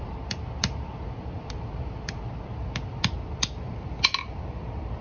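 Claw hammer tapping a cinnamon apple sapote (Pouteria hypoglauca) seed against concrete to crack its hard seed coat: about eight sharp taps at irregular intervals, the loudest a quick double knock just past four seconds.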